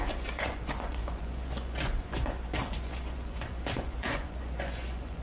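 A deck of tarot cards being shuffled by hand: an irregular run of short, crisp card snaps and slaps, thinning out near the end.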